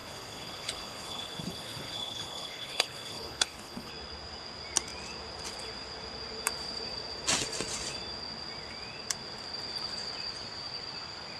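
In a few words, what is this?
leaf stalks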